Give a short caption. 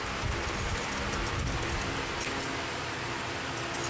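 Scissors snipping through cross-stitch fabric in short, irregular cuts, with the cloth being handled between snips.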